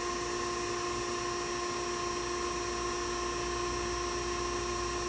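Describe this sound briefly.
Okamoto ACC-1632DX hydraulic surface grinder running with its grinding wheel spindle and hydraulic pump on: a steady machine hum with a few constant whining tones. The spindle runs smoothly, a sign it is in good shape.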